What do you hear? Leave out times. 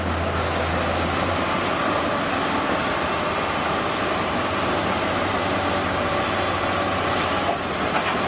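Nordberg mobile crusher running and crushing brick and concrete demolition rubble, together with the diesel engine and hydraulics of a Kobelco SK210 excavator loading it: a loud, steady, dense mechanical noise.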